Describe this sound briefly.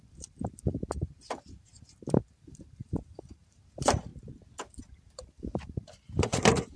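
Irregular knocks, clunks and rustles of gear being handled.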